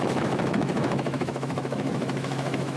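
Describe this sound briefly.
Light two-bladed helicopter flying low overhead, its rotor beating rapidly and evenly over a steady engine drone.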